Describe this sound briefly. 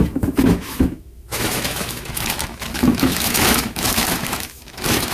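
Plastic packing wrap crinkling and rustling in irregular bursts as it is handled and pulled out of a cardboard box, with a few knocks.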